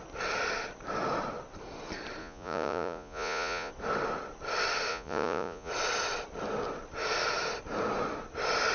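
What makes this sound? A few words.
breathing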